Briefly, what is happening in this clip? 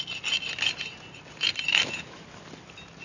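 Coconut palm fronds crackling and rustling in short clusters as the leaf bases are bent down and pried open by hand.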